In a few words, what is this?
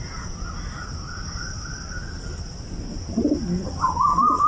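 pigeon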